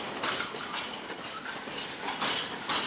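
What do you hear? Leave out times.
Freight train of open wagons rolling past, the steel wheels clattering over rail joints in a continuous stream of clicks over a steady rumble.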